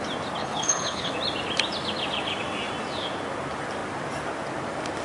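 A small bird chirping a quick run of short, high notes during the first three seconds, over faint steady outdoor background noise.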